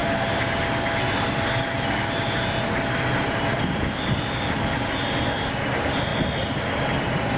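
Fire apparatus engines running steadily at the fireground, a loud even drone. From about halfway through, a high-pitched beep repeats roughly once a second.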